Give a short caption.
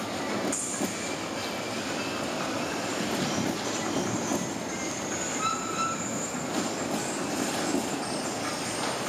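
Freight train of covered hopper wagons rolling past close by: a steady loud rumble of steel wheels on rail with rapid clicks over the rail joints, and brief high wheel squeals now and then.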